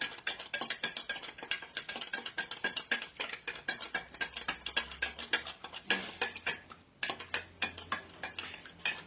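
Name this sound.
stirring glass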